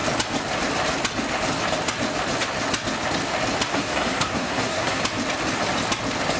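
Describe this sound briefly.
Several vintage single-cylinder stationary engines running at once, a steady mix of many overlapping exhaust beats and mechanical ticks.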